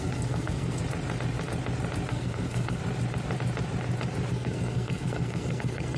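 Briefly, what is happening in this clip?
Twin-tub washing machine's spin dryer spinning a load of bath towels.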